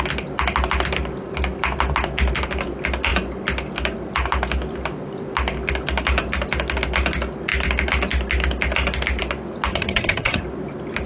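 Fast touch-typing on a DrunkDeer A75 magnetic-switch keyboard: rapid runs of key clacks, each a second or two long, broken by brief pauses.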